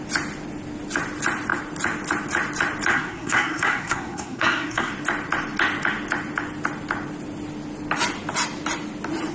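Kitchen knife mincing garlic on a wooden cutting board: quick blade knocks on the board, about three to four a second, pausing briefly and then a few more before they stop near the end.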